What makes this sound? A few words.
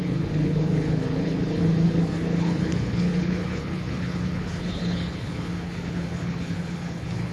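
vehicle engine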